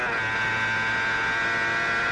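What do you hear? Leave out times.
Race motorcycle engine held at full throttle high in the revs, with wind rushing over the onboard camera.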